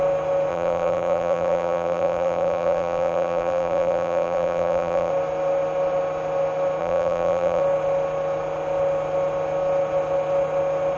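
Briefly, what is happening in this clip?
Motors and propellers of a Chimera 7 LR long-range FPV quadcopter holding a steady cruising throttle: an even, high-pitched whine with many overtones.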